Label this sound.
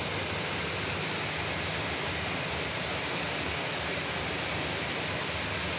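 rain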